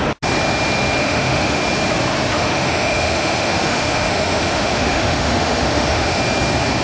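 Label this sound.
jet engine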